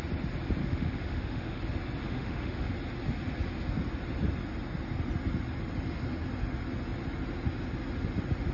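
Wind buffeting the phone's microphone: an uneven low rumble with small irregular gusts and no distinct tones.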